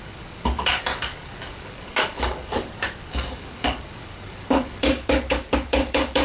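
Sharp metallic taps and clinks in irregular groups, ending in a quicker run of louder taps about five a second, as a piston held in a home-made ring compressor of oil-tin sheet and jubilee clips is worked into a bore of an Aston Martin V8 engine block.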